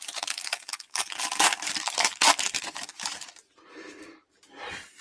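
Foil wrapper of a Mosaic football trading-card pack crinkling and tearing as it is ripped open: a dense crackle for about three and a half seconds, then softer rustling.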